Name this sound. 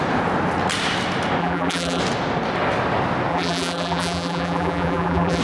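inline skates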